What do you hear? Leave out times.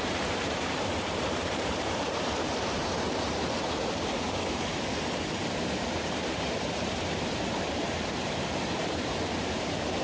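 Mountain-valley stream flowing steadily: an even, unbroken wash of running water.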